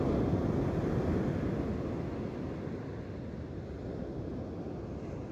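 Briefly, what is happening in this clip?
Ocean surf breaking on a sandy beach, swelling and fading in slow surges as waves come in, with wind buffeting the microphone.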